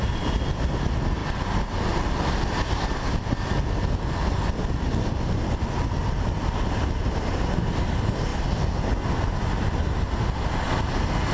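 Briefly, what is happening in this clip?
Steady wind rush and road noise on a helmet-mounted camera riding a Honda Navi at speed, with surrounding traffic mixed in.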